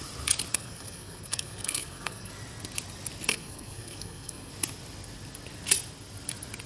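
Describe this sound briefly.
A utility knife cutting thin plastic bottle and the plastic being handled: irregular small clicks and crinkles over a low steady hum.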